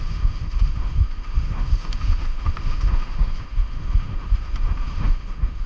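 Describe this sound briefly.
Wind buffeting the microphone over the rumble of a mountain bike rolling along a dirt trail, with a steady high hum underneath and scattered light ticks.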